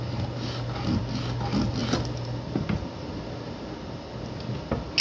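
A steel rule and pen being handled on a pine board while its centre is measured and marked: a few light scrapes and taps, and a sharp click near the end. A steady low hum runs under it and stops a little past halfway.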